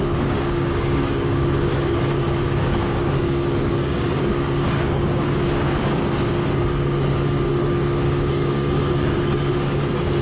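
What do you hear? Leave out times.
Motorcycle engine running at a steady cruising speed, heard from on the bike, with a continuous rush of wind and road noise.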